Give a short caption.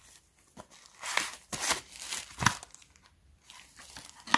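Retail packaging of a USB cable being opened by hand.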